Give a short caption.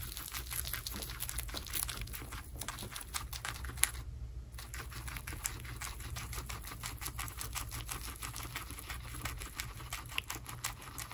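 Two guinea pigs chewing and tearing fresh celery stalks and leaves: quiet, rapid crisp crunching and snapping clicks, over a steady low hum.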